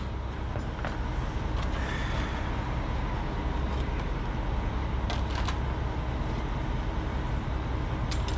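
Steady low rumble of idling trucks, with a few light clicks and taps as plastic truck window screens and cardboard are handled.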